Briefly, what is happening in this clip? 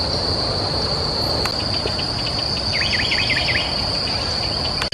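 A steady high-pitched insect drone, with a songbird singing short trilled phrases several times over it.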